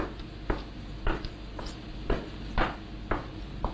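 Footsteps going down a staircase: evenly spaced sharp steps, about two a second.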